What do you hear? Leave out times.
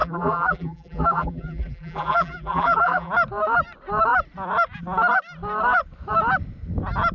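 Canada goose honks and clucks blown on hand-held goose calls to bring in an approaching flock.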